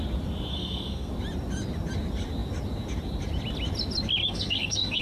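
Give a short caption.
Small songbirds singing.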